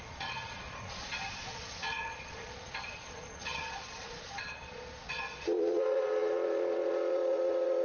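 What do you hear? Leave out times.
East Broad Top 2-8-2 Mikado No. 16 steam locomotive working, its exhaust chuffing in a steady rhythm.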